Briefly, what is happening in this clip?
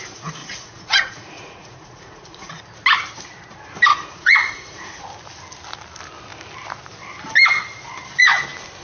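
Schnoodle barking during ball play.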